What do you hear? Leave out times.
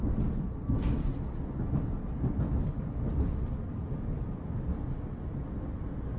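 A Bombardier Variotram low-floor tram running on street track, heard from inside the passenger cabin.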